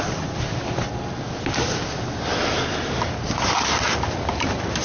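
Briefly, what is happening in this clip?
Blankets and bedding rustling as a hot-water-filled plastic bottle is tucked into a bed.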